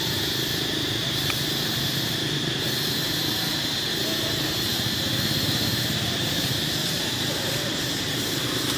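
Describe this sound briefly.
Steady outdoor ambience: a constant high insect drone over a low, even rumble.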